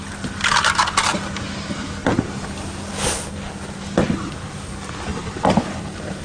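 Rifle drill by a formation of fighters: a brief clatter of rifles being brought up across their chests, then three single sharp clacks a second or two apart.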